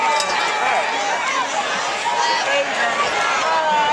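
Spectators shouting and calling out over one another, many voices at once at a steady level.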